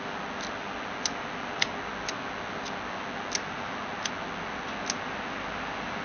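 Small, sharp clicks and ticks from a Pentacon auto 50mm f/1.8 M42 lens being handled in gloved hands. There are about eight of them, unevenly spaced, over a steady hiss.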